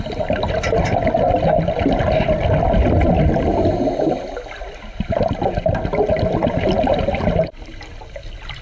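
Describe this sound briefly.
Recorded underwater: crackling, bubbling water noise from scuba divers' exhaled bubbles.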